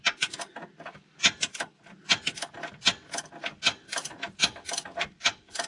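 Socket ratchet wrench clicking in short, irregular runs of quick clicks as it is swung back and forth to loosen the front differential fill plug on a Can-Am Defender.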